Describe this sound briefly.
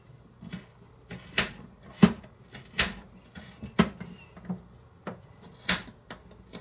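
Knife dicing a red onion on a small wooden cutting board.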